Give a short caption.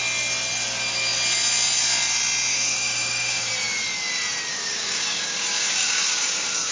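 Table saw running and crosscutting a glued-up block of wood on a crosscut sled.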